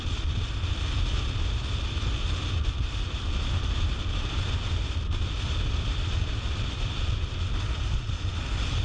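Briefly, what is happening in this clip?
Wind rushing over the microphone together with the steady drone of an adventure motorcycle being ridden at an even speed, with a heavy low rumble and no change in pace.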